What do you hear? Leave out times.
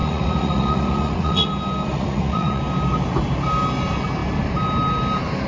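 Diesel engine of a Mack LE front-loader garbage truck running, with a reversing alarm beeping steadily for much of the time.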